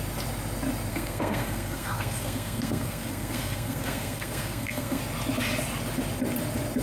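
Kitchen tap running steadily into a stainless steel sink while raw fish is rinsed under it, with scattered small clicks and knocks from the fish being cut with scissors.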